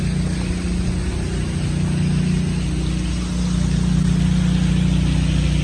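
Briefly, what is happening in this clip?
A motor running steadily at an even pitch.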